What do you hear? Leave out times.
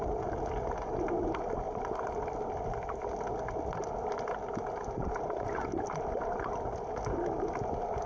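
Underwater ambience picked up by a submerged camera.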